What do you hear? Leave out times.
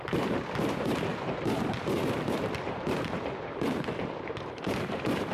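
Aerial fireworks display.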